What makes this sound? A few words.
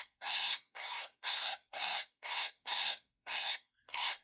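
lorikeet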